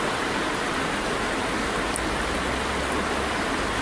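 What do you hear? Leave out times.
Shallow river running over a stony bed: a steady rushing and babbling of water close by, with a few faint clicks here and there.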